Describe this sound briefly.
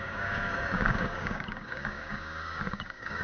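Daytona DMAX rental go-kart engine heard onboard during a lap.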